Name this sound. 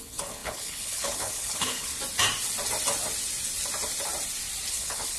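frying food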